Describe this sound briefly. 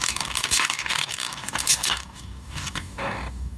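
Thin clear plastic blister tray crackling and crinkling as a small model part is pried out of it.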